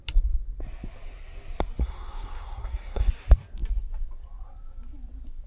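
Stream water heard through a microphone held under water: a muffled low rumble with several dull knocks and a rushing hiss, which eases off about three and a half seconds in.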